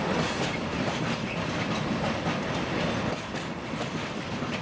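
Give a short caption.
Freight train wagons rolling past, the wheels clacking steadily over the rail joints.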